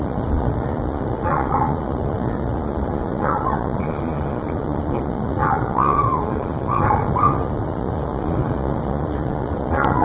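Dogs barking in short bursts of one or two barks every couple of seconds, faint against a steady chirping of crickets at about four chirps a second.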